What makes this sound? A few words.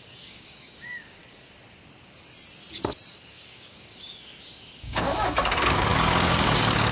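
tractor engine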